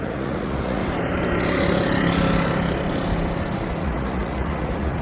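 A motor vehicle passes close by on the street, its sound swelling to a peak about halfway through and then fading, over a steady background of traffic noise.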